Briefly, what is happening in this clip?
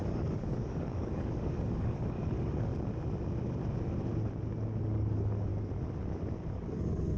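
Kawasaki Z650 motorcycle engine running under way, heard from a camera mounted on the bike. The engine note shifts several times.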